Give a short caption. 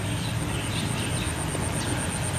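Background ambience.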